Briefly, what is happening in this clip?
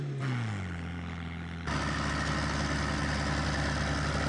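Two tractor engines, one after the other. First the engine of a homemade blue tractor runs steadily.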